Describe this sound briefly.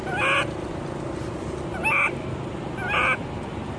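Baby long-tailed macaque crying.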